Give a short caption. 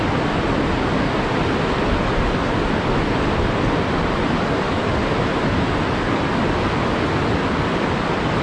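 Steady rush of a fast mountain river running over stones.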